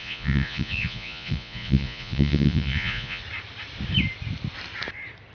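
Short bird chirps, some with a small falling glide, over a string of low, muffled bumps and rustles from crop stalks and leaves brushing the phone.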